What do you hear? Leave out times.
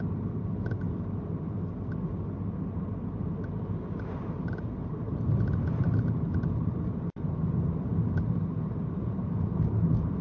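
Steady engine and tyre rumble heard inside a moving car, with oncoming vehicles swishing past several times.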